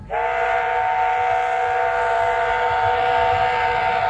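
Steam locomotive whistle blowing one long blast of about four seconds, several notes sounding together as a steady chord, starting suddenly and cutting off.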